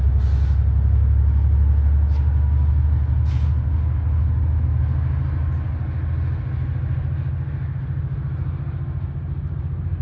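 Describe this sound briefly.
Diesel locomotive of a commuter train throttling up and pulling away.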